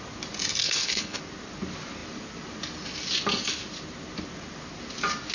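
Small kitchen knife cutting fresh ginger root, with short scrapes and clicks against a glass cutting board, in three brief clusters: about half a second in, midway, and near the end.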